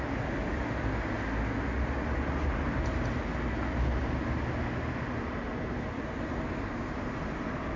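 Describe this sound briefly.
Steady street traffic noise.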